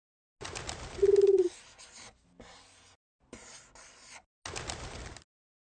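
A single short dove coo about half a second in, the loudest sound. Around it are several separate bursts of paper rustling as the pages of a large book are turned.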